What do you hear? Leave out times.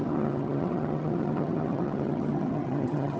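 Inside a city route bus on the move: steady engine and road noise fills the cabin.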